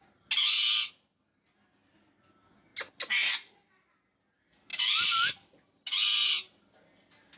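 African grey parrots giving harsh, hissing screeches: five loud bursts of about half a second each, spread over the eight seconds, with a couple of sharp clicks about three seconds in.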